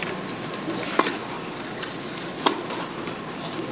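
Tennis rally: a ball struck by rackets three times, about a second and a half apart, over a steady low crowd hush.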